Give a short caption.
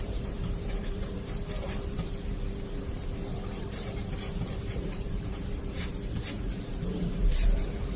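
Felt-tip marker writing on paper: faint, scattered scratchy strokes.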